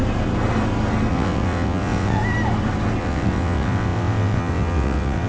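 Casey Jr. Circus Train ride in motion: a steady low drone from the locomotive with the rumble of the cars rolling on the track.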